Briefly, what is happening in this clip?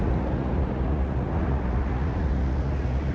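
Ocean surf breaking and washing over a rocky shoreline, with wind buffeting the microphone.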